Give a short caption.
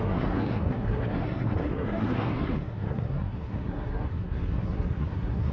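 Wind rushing over a GoPro's microphone as a mountain bike descends a dirt downhill trail, with the tyres rolling and a constant clatter of small knocks from the bike over rough ground.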